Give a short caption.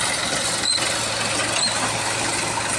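New Holland 3037 tractor's three-cylinder diesel engine running steadily as it pulls a trolley loaded with earth.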